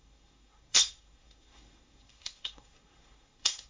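KJW KC-02 airsoft trigger mechanism, fitted with new steel hammer, sear and trigger, being dry-fired by hand: the hammer snaps down with a sharp metallic click about a second in and again near the end, with a fainter click between.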